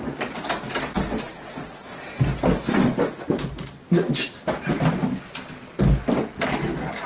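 Irregular knocks, bumps and shuffling as a limp body is handled and propped up inside a bedroom closet, with the closet door knocking.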